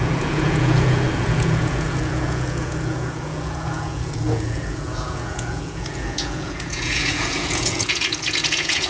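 Batter-coated eggplant-and-pork rolls frying in hot oil in an aluminium pan: a steady bubbling sizzle that turns into a louder, brighter crackle about six and a half seconds in, as another roll goes into the oil.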